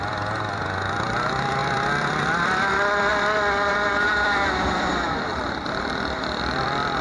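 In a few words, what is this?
go-kart engine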